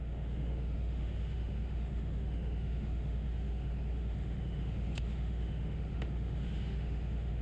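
A fishing boat's engine running steadily, a deep continuous drone. Two faint clicks come about four and a half and five and a half seconds in.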